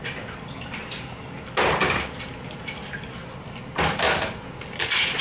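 Wooden chopsticks and a styrofoam takeaway box being handled while eating sushi: a sharp knock about one and a half seconds in, the loudest, then a few shorter clicks and knocks near the end.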